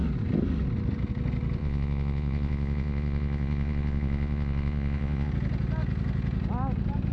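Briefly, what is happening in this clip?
Ducati V4 Speciale motorcycle engine heard from the saddle.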